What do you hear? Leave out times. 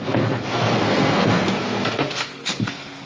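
Wooden pallet carrying a small-block Chevy 350 engine being pushed and dragged across a plastic pickup bed liner: stretches of rough scraping broken by knocks and clunks.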